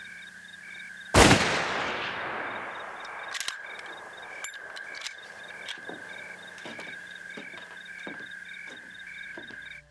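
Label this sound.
rifle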